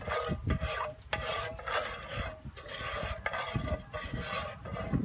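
Spatula scraping back and forth across a nonstick frying pan in a series of uneven strokes, with a faint ring from the pan.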